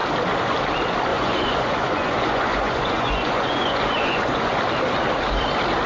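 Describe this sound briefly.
River water running steadily, an even rushing with many small high chirps scattered through it.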